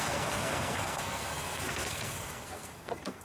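Car pulling up, its engine and tyre noise loud at first and fading as it slows to a stop, then a few sharp clicks about two and a half seconds in.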